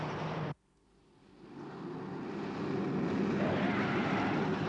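Engines of a convoy of canvas-topped trucks running: a steady hum that cuts off abruptly under a second in, then engine noise swelling back up over the next two seconds or so as the trucks draw closer.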